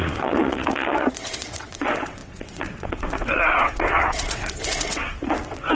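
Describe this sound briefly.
Hand-cranked silent-era film camera clattering rapidly as it films, with wordless gasps and groans from people being attacked.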